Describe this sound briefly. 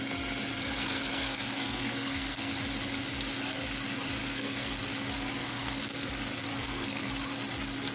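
Marinated kingfish (seer fish) steak frying in hot oil in a pan: a steady sizzle.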